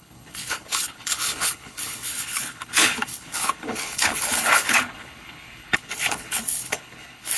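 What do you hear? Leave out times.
A laptop and desk items being handled and packed up: irregular clicks, knocks and rustles.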